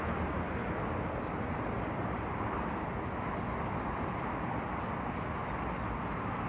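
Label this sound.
traffic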